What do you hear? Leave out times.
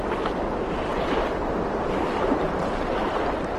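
Steady rush of shallow river current flowing over riffles.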